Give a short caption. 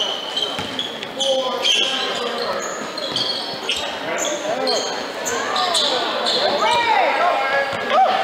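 Basketball game on a hardwood gym floor: a ball dribbling, many short high sneaker squeaks, and players and spectators calling out, with a hall echo.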